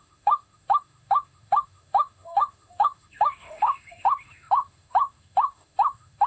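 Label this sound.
waterhen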